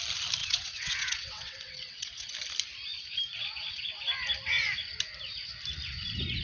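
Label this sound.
parakeet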